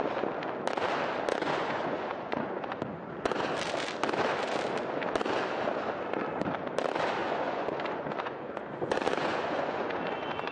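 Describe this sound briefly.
Aerial fireworks display.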